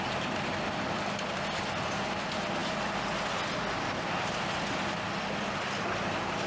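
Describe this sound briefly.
Hydraulic demolition excavators working: a steady diesel engine drone with a few faint knocks as concrete is crushed.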